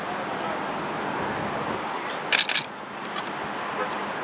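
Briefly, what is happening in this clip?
Steady street and traffic noise, broken by sharp camera-shutter clicks.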